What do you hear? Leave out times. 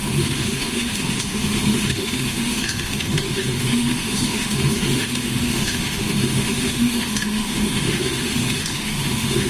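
Motor-driven bucket star roller running steadily: a low motor drone with a fine, constant patter of small ticks as the firework stars tumble inside the turning plastic drum.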